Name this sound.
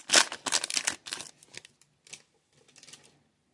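card pack wrapper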